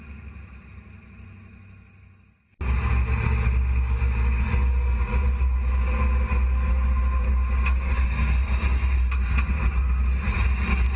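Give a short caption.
Dirt-track hobby truck's engine heard from inside the cab, running steadily at an even pace.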